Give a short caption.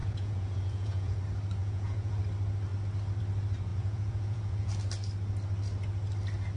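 A steady low hum from an unseen appliance or electrical source.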